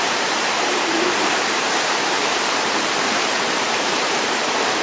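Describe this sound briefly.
Hurricane eyewall winds roaring and buffeting the microphone.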